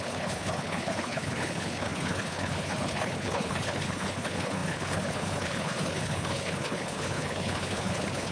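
Kubota DC70 combine harvester's diesel engine running steadily under load as the machine cuts standing rice, a constant low hum with a dense mechanical rush over it.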